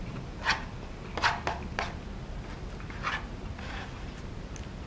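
Eating sounds: a wooden spoon scraping and knocking in a plastic takeout bowl of soup curry, in several short scrapes about a second apart.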